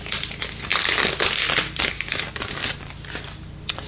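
Clear plastic packaging of a sheet of adhesive-backed gems crinkling and rustling as it is opened and the sheet slid out. The crackling is busiest about a second in and dies down after about three seconds.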